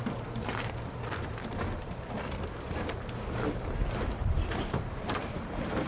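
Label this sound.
footsteps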